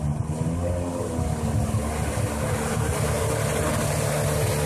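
Jet ski engine running at speed over the hiss of water spray, its pitch climbing and the sound growing louder as the craft closes in.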